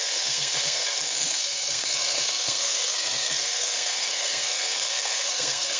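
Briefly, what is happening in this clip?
Chunks of leftover steak sizzling steadily in hot fat in a nonstick frying pan.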